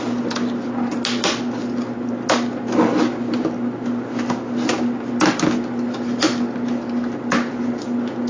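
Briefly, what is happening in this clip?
Plastic snap clips of a Dell XPS M1210 display bezel clicking and cracking loose as the bezel is pried off the screen assembly by hand: irregular sharp clicks, some louder than others, over a steady low hum.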